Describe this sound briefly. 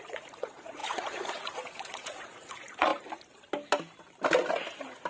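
Water splashing and dripping as a large fish is hauled out of shallow muddy water.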